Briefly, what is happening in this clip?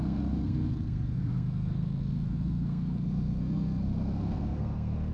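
Harley-Davidson Street 750's V-twin engine pulling away from a stop and accelerating up through the gears.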